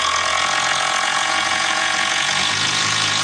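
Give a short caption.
Handheld power drill driving a screw into a 2x6 framing board.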